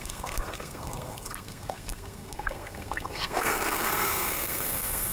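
Fishing line hissing off a spinning reel and through the rod guides during a long cast, a steady hiss that starts about two-thirds of the way in after a few faint handling clicks.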